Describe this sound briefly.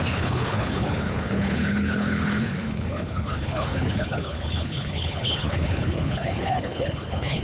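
City street traffic heard from inside a moving car: a steady low rumble of engine and road noise, with passing vehicles and scattered voices outside.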